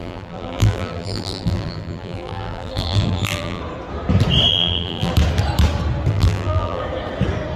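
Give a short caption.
Volleyball being struck during a rally: several sharp smacks of hands and forearms on the ball, echoing in a large sports hall, with players' voices in the background.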